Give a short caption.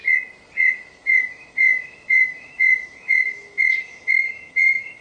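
Tinamou call.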